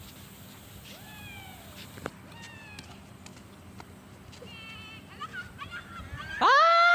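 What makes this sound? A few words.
child shout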